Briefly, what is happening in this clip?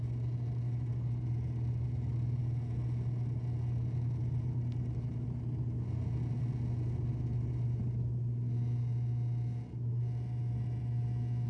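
Turboprop airliner's propeller engine heard from inside the cabin during takeoff: a loud, steady low drone through the takeoff run and climb-out.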